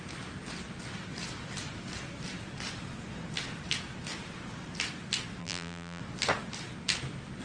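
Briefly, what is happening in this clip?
A roomful of people blowing short puffs of air together in the rhythm of a written exercise, counting silently.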